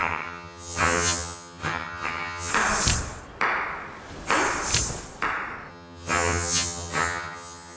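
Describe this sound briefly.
A dance teacher's wooden stick striking a wooden block, beating time for a dance class: sharp strokes in a steady pattern, often in pairs, each with a short ringing tail.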